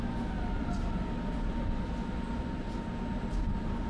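Berlin S-Bahn electric train: a steady low rumble with a thin steady electric hum, and a faint falling whine in the first second.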